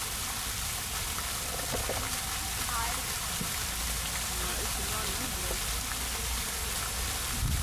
Bergisch Gladbach, Konrad-Adenauer-Platz, Brunnen
Brunnen, Geplätscher, Bergisch Gladbach, Konrad-Adenauer-Platz